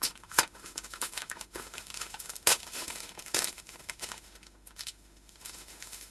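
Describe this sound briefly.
Plastic packaging crinkling and tearing as a drum rack clamp is worked out of its bag, in irregular crackles with sharp clicks.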